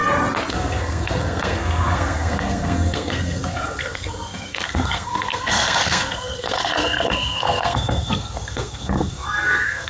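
Reformed gym chalk crushed and crumbled in the hand: dry, soft crunching with irregular crackles and snaps, busiest and loudest in the middle of the stretch.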